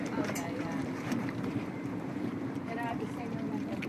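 Boat engine running with a steady low hum as the boat moves slowly through the harbor, with wind on the microphone.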